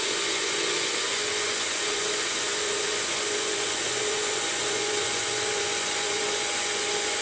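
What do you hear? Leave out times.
9x20 benchtop CNC lathe running, an insert boring tool cutting the inner bore of a bearing adapter: a steady high hiss with a low hum that pulses regularly underneath.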